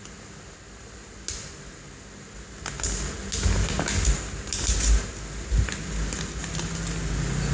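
A paper instruction sheet and clear plastic bags of toy bricks being handled, giving scattered crinkles and sharp clicks with soft low bumps, busiest in the middle.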